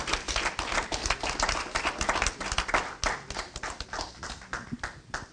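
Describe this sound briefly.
Small audience applauding.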